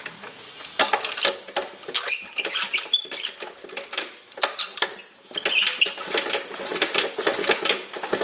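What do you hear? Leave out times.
Old Chaise Véga stationary petrol engine running unevenly with a dense, irregular mechanical clatter, faltering briefly several times.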